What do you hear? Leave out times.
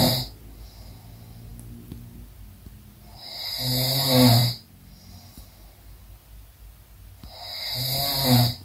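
A sleeping man snoring.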